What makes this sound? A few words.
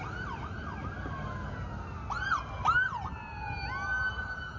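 police siren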